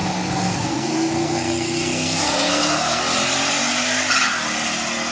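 Two drag-racing street cars launching from the start line. The engines are held at high revs, then about half a second in they take off and rise in pitch as they accelerate away down the track.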